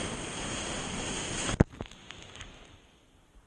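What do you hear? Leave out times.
Whitewater rapids rushing loudly around a kayak, heard from a helmet camera.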